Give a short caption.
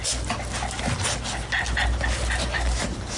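Several small dogs wrestling in play, panting, with scattered short clicks and scuffles throughout and a few brief louder bursts.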